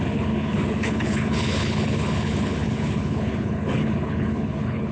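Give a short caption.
ED4M electric train running, heard from inside the carriage: a steady low rumble and hum that grows gradually quieter.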